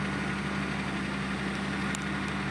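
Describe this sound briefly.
Valtra T174 tractor's six-cylinder diesel engine running steadily under load, pulling a five-furrow reversible plough. It grows louder as the tractor approaches.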